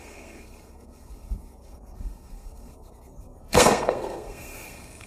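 A single shot from a .45 Colt single-action revolver, about three and a half seconds in, with an echo trailing off over about a second.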